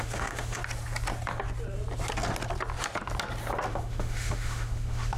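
Cardboard packaging and plastic toy parts being handled: irregular rustles, clicks and light knocks as foam torpedoes are pulled out of a cardboard insert, over a steady low hum.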